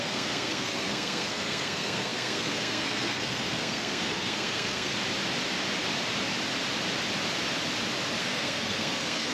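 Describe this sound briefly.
The Oropendola Waterfall, an 82-foot fall, pouring into its pool: a loud, steady, even rush of falling water with no breaks.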